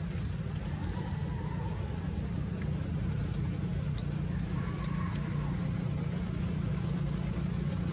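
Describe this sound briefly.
A steady low hum with a few faint ticks over it, slowly growing louder.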